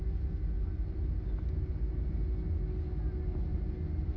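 Cabin noise inside an Airbus A320 moving along the ground after landing: a loud, steady low rumble from the wheels and engines, with a steady hum over it.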